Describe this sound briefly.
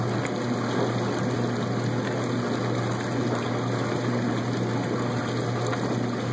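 1986 Lady Kenmore 90 series top-loading washer agitating a sudsy load: water churning and sloshing steadily over a constant motor hum.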